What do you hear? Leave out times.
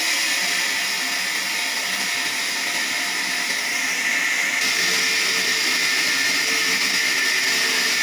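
Horizontal band sawmill running, a steady hissing whir from the machine.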